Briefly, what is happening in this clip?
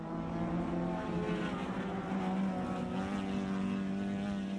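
Racing car engines running hard at high revs, held fairly steady.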